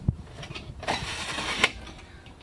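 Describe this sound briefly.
Plastic pull-out cup-holder tray in a truck dashboard being handled: a few sharp clicks.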